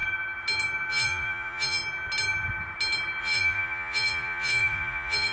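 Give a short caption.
Railway level-crossing warning bell ringing in a steady, even rhythm while the crossing lights flash.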